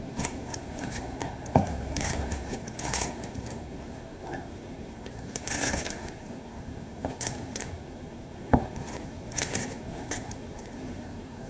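A knife slicing banana into small pieces on a plate: faint, scattered scrapes and ticks of the blade cutting through the fruit and against the plate.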